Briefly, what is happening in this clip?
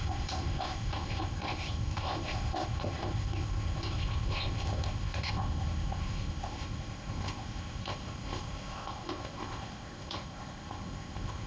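Scattered faint clicks and scrapes of a metal spoon working against an opened tin can of condensed milk as it is emptied into a wok.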